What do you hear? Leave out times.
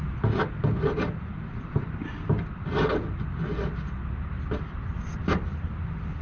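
Handling noise from cutting and working a piece of polyester fleece into a sealant-coated metal gutter with scissors and fingers: scattered rustles, rubs and light knocks.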